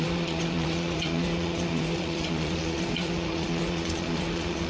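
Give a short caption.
Nema 23 stepper motors on a homemade CNC gantry humming steadily as they drive a pen slowly across the table during a test run at constant feed. A few faint high ticks are scattered through it.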